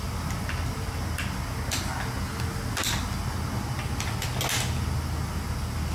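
Scattered small metallic clicks and taps as bolts are taken out of a handlebar-mounted GPS mount, about four distinct clicks with the loudest near the end, over a steady low hum.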